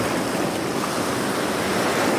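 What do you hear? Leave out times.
Ocean surf.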